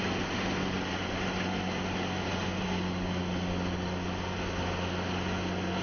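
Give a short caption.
Kubota rice combine harvester running steadily while cutting and threshing standing rice: a continuous low engine hum under a broad, even mechanical noise.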